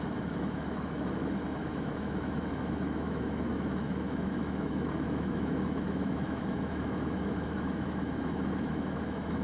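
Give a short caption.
The Rotax 912 flat-four engine and propeller of a Zenith STOL CH 701 light aircraft running at low taxi power, a steady drone that changes little in level.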